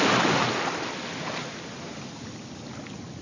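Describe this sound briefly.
Waterfront ambience.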